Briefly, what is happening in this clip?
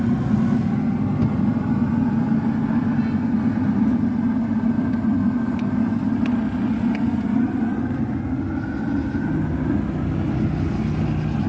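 A steady low mechanical drone, with indistinct voices of people talking faintly behind it.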